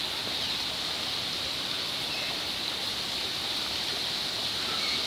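Steady outdoor background hiss, strongest in the upper middle of the range, with a few faint short chirps about two and four and a half seconds in.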